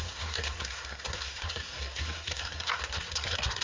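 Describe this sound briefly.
Wooden-framed chicken tractor being rolled on its two rubber wheels over grass and gravel.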